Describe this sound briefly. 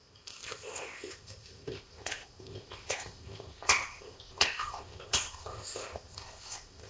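A person biting and chewing fried chicken with the mouth close to the microphone.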